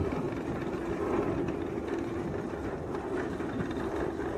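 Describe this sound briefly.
Deck ambience aboard a large ship.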